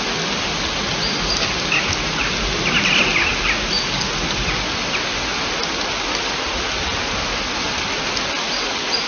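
Steady, even hiss like light rain, with scattered faint ticks and a few brief chirps about two to three seconds in.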